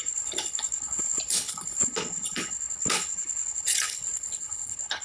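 A pot of thick coconut-milk vegetable stew (sayur lodeh) coming to the boil, bubbles bursting in irregular wet pops and clicks, a few of them louder.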